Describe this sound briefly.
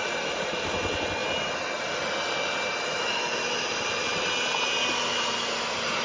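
Hamilton Beach electric hand mixer running steadily, its beaters churning through mashed sweet potato pie filling.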